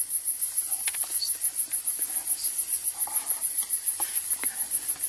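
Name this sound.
insects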